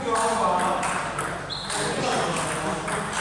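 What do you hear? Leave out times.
Table tennis rally: repeated sharp clicks of the ball off the bats and bouncing on the table, with people talking.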